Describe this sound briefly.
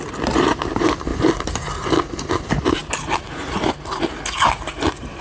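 Crunching and chewing of a frozen block of pressed shaved ice.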